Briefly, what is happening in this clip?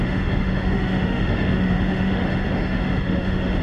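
Gen 1 Suzuki Hayabusa's 1300 cc inline-four running steadily at highway cruising speed, with wind rushing over the microphone.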